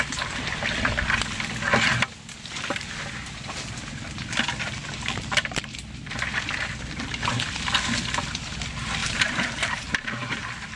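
Leaves and twigs rustling and scraping against a handheld phone as it is carried through thick brush, with many small cracks and clicks from snapping twigs and handling.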